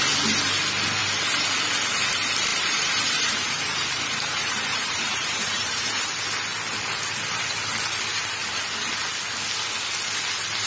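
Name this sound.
frying food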